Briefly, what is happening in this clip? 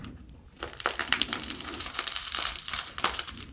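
Close-miked eating sounds.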